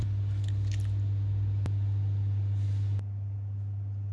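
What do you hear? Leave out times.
A steady low hum.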